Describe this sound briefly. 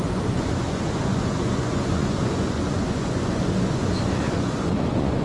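Steady rushing of a fast-flowing river's water.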